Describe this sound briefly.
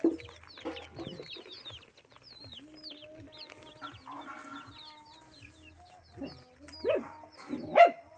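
Young chickens peeping throughout with short, high, falling chirps.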